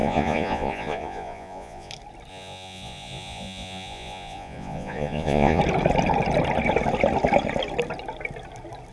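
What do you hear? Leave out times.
Scuba diver's breathing through a regulator, heard underwater.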